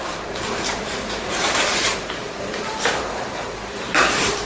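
Small cardboard box and its folded paper manual being handled: soft rustling with a few light clicks, and a sharper scrape about four seconds in.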